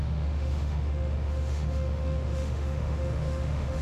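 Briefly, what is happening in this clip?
Claas Mega Dominator 204 combine harvester running steadily under load while threshing and unloading grain, a deep constant drone.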